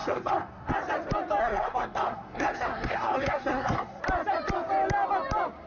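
Crowd of demonstrators chanting slogans together, with rhythmic handclaps about two and a half a second.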